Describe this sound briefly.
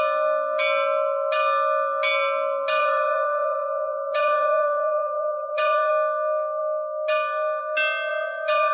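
Russian Orthodox church bells ringing a water-blessing perezvon (vodosvyatny perezvon).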